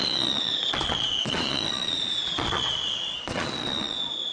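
Setti Fireworks aerial shells bursting over the sea, about six sharp bangs at irregular intervals, with crackle between them.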